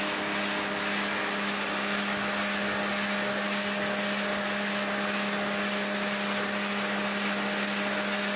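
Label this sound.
pressure washer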